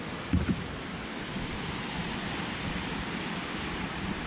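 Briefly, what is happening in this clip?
Steady wash of sea surf mixed with wind on the microphone.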